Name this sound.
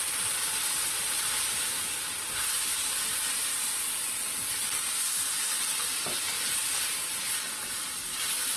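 frying pan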